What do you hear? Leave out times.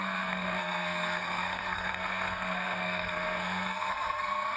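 Inline-four sport motorcycle engine under way at speed, its revs rising and falling repeatedly through the bends, with heavy wind rush over the bike.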